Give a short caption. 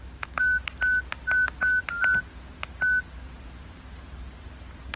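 Number keys on a basic mobile phone pressed one by one to dial a phone number: eleven short, single-pitch keypad beeps at uneven intervals, each with a click from the button press.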